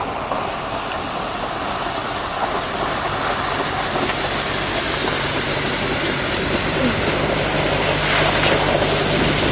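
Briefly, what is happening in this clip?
Toyota pickup truck driving through a shallow stream bed, its engine drone and the splashing of water under its tyres growing steadily louder as it approaches.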